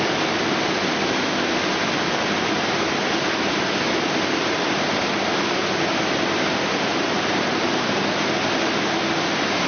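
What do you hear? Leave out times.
Steady machinery noise on a peanut-processing line: an even, unchanging hiss-like din with a slight low hum and no separate knocks or rhythm.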